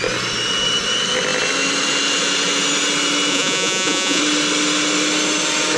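Electric hand mixer running at a steady speed, its beaters whisking raw eggs in a bowl to beat them until they lighten in colour. The motor whine rises as it spins up at the very start, then holds an even pitch.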